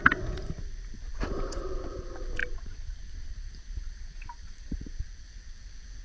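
Muffled underwater sound with a steady low rumble, and two bursts of a diver's breathing, each about a second long, near the start; afterwards only a few faint clicks and knocks.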